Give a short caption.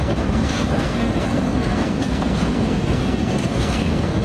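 Union Pacific freight train of empty centerbeam flatcars rolling past close by: a steady rumble of steel wheels on rail with faint repeated clicks from the wheels.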